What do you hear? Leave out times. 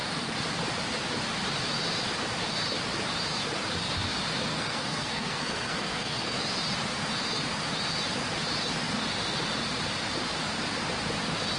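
Steady outdoor hiss.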